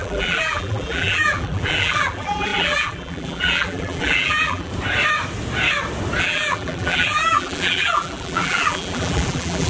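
A bird calling over and over in a steady series, about two short calls a second, stopping about eight and a half seconds in, over a low background rumble.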